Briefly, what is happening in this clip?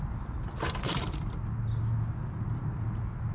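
California ground squirrels scrabbling and nibbling around a seed feeder on a wooden deck.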